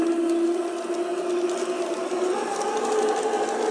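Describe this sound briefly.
G-scale LGB model of a Rhaetian Railway electric train.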